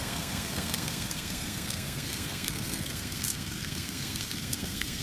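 Boiled potatoes frying in a pan on a camping gas stove: a steady sizzle with a few faint crackles.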